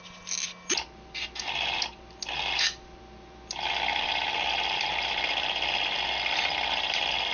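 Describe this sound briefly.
DC motor under a PWM speed controller whirring in short, choppy bursts.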